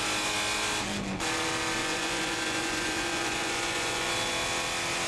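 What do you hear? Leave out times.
Porsche 944 Spec race car's 2.5-litre four-cylinder engine heard from inside the cockpit under hard acceleration.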